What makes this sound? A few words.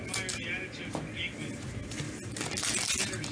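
card wrapper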